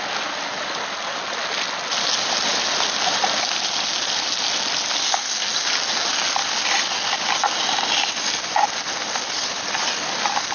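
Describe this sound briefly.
Sausages sizzling in a frying pan over a backpacking canister stove, with the burner's hiss underneath.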